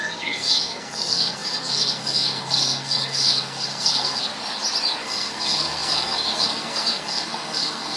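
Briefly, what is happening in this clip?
Birds chirping.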